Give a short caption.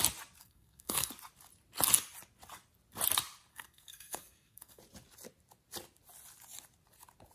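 Thin clear plastic slime containers being squeezed, pried open and peeled, giving sharp crackles, clicks and crinkling tears of plastic in clusters.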